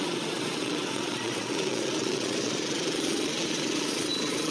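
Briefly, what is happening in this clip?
Several small go-kart engines idling together in a steady drone, while one kart pulls away from the line.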